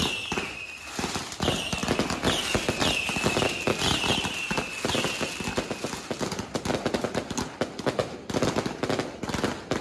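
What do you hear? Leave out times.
Firecrackers and ground fireworks going off nonstop in a rapid, dense crackle.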